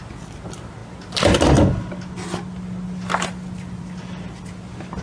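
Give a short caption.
Pliers and small steel transaxle parts clinking and knocking against each other and the case. The sounds come as scattered sharp clicks.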